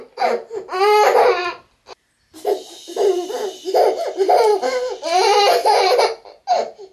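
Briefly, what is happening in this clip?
A feverish one-year-old baby crying in long, high wails.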